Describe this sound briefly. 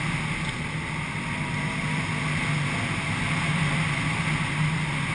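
Can-Am Renegade 800 ATV's V-twin engine running under way at speed.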